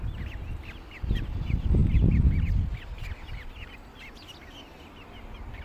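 Nestlings chirping rapidly: many short, high, falling chirps overlapping one another throughout. A low rumble from about one to three seconds in is the loudest sound.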